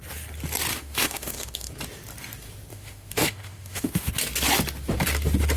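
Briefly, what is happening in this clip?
Clear plastic packing tape on a cardboard carton being cut with a box cutter and torn, and the cardboard flaps pulled open: an irregular run of crackles, rips and scrapes.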